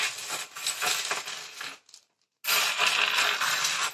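Small metal furniture screws and fittings rattling and clinking as their plastic packets are handled, in two spells with a short pause between.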